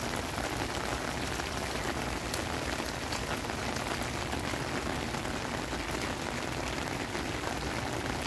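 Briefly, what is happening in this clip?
Heavy rain falling steadily on paved paths and puddles: a dense, even wash of drops hitting wet ground, unchanged throughout.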